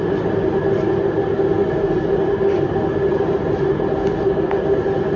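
Steady machine hum with a few constant tones, and a faint click about four and a half seconds in.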